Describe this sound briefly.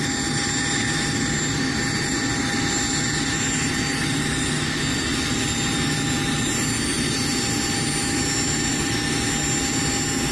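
Boeing 777-9's GE9X jet engines running at idle while the aircraft stands on the runway: a steady whine with thin held tones over a low rumble.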